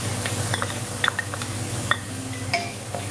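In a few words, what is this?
frying oil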